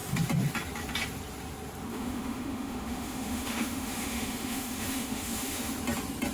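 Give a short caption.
Stir-frying in a wok.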